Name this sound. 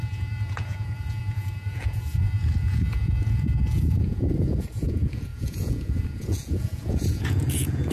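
kite flute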